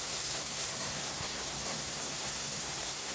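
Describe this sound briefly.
Burger patties and thinly sliced onions frying on a hot plancha, giving a steady sizzle.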